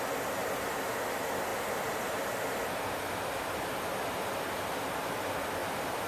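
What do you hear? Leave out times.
Steady in-flight cockpit noise of a B-52H Stratofortress: an even rush of airflow and jet engines.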